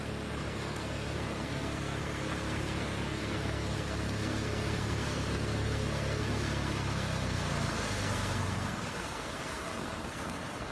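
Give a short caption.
Small outboard motor on an inflatable dinghy running steadily and growing louder as the dinghy approaches.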